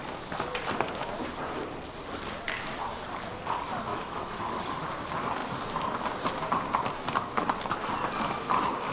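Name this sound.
film soundtrack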